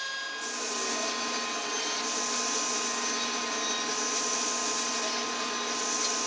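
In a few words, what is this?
table saw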